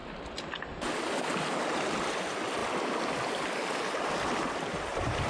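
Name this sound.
river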